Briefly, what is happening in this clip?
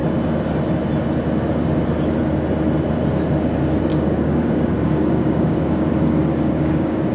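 Steady drone of a jet airliner's cabin noise, engines and air system running, with a few constant low hums and no change throughout.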